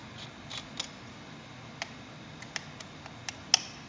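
Small Phillips screwdriver working tiny screws out of a laptop's internal metal panel: faint, irregular clicks of the bit and screws, with one sharper click about three and a half seconds in.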